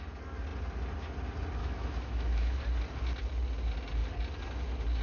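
Passenger train running along the track: a steady low rumble with a rattling hiss over it.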